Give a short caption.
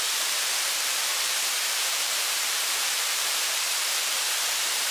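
Waterfall pouring over rock ledges into a shallow pool: a loud, steady, even rushing hiss, bright and with almost no low rumble.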